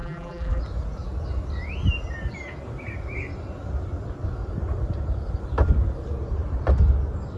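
A bird chirps a short run of notes about two seconds in, over a steady low rumble. Two sharp knocks about a second apart come near six and seven seconds.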